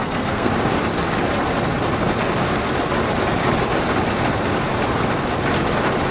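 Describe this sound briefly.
Steady rain falling in a thunderstorm.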